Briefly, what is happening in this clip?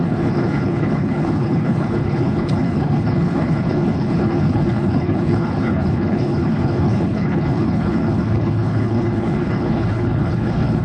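Steady cabin noise inside an Airbus A220-300 moving on the ground: its Pratt & Whitney PW1500G engines hum evenly over a deep rumble, with a few faint steady whines above.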